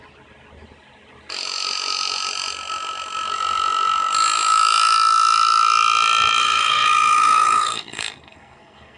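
Air-driven engraving handpiece buzzing steadily with a high hum as the graver is driven into metal to cut a line, starting about one and a half seconds in, growing louder about halfway, and stopping about a second before the end with a short blip.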